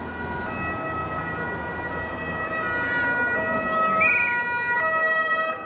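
Italian police two-tone sirens from passing Polizia vehicles, their tones stepping back and forth between two pitches and overlapping. A short high chirp about four seconds in is the loudest moment.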